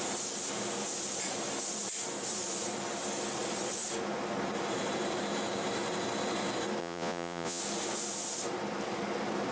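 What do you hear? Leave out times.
Spray gun hissing as wood finish is sprayed, the hiss stopping and starting again several times between passes, over a steady machine hum.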